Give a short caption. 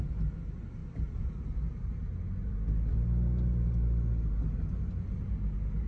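A 1996 Subaru Legacy wagon's non-turbo 2.0-litre twin-cam flat-four boxer engine, heard from inside the cabin, accelerating through the gears of its 5-speed manual.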